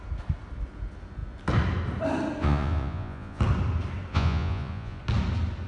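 Basketball being dribbled on a concrete floor, about five echoing bounces roughly a second apart, starting about one and a half seconds in.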